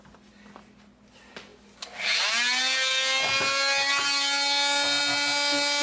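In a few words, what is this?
oscillating multi-tool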